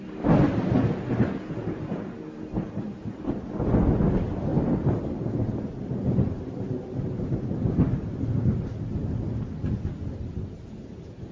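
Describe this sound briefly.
Thunderstorm recording.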